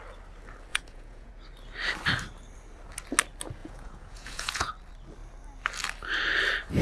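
Rustling of a motorcyclist's riding jacket and pants and gear handling close to the microphone as he gets off the parked motorcycle, with scattered sharp clicks and a louder rubbing thump near the end.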